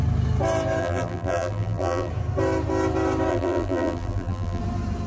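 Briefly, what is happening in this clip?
Diesel freight locomotive passing close, its engine a steady low rumble.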